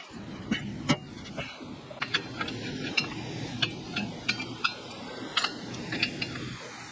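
Irregular metallic clicks and clinks as steel exhaust parts are handled and pliers work on an exhaust hanger bracket, over a steady low background noise.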